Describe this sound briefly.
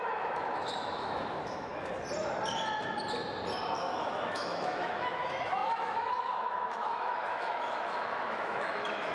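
Basketball game on a hardwood court: the ball bouncing repeatedly as players dribble, over continuous indistinct shouting and talk from players and spectators. Everything echoes in a large gym.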